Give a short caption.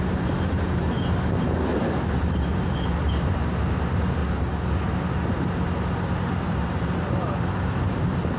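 Coach bus engine running steadily at cruising speed, with tyre and road noise, heard from the front of the cabin.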